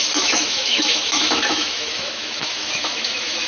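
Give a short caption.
Tomatoes, onions and coriander leaves sizzling in oil in a metal pan while a metal slotted spoon stirs them, scraping and clinking against the pan.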